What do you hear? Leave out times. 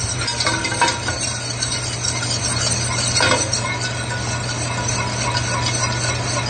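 Wire whisk beating a cooled roux into hot orange gravy in a stainless steel pan to thicken it.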